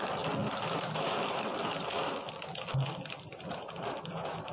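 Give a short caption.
Clear adhesive PVC transfer sheet being peeled slowly off a hot-fix rhinestone template board: a continuous crackling with many small clicks as the stones lift from the board.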